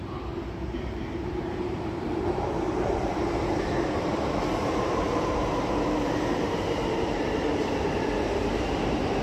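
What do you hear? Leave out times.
A Delhi Metro electric train pulling into the station.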